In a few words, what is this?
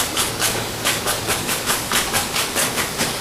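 paint brush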